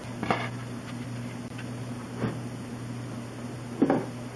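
A thin sheet of hardboard being handled and laid down on a cutting mat: three short knocks, the loudest near the end, over a steady low hum.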